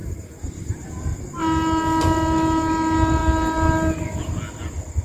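Railway locomotive horn sounding one long, steady blast of about two and a half seconds, starting about one and a half seconds in. A low rumble runs underneath.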